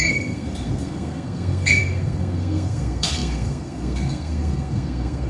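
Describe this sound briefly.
Mussel shells and a fork clinking against metal pots while eating: two short ringing clinks.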